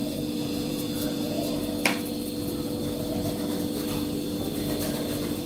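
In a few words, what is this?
room hum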